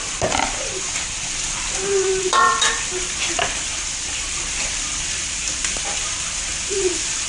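Oil sizzling steadily in a frying pan, with a few sharp clicks and knocks, the loudest a third of the way in.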